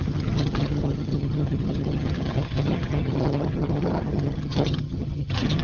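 Wind buffeting the microphone: a loud, steady low rumble, with a few short crackles about four and a half seconds in.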